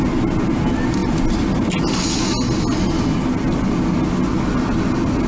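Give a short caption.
A steady low hum, as from a fan or motor, runs at an even level throughout.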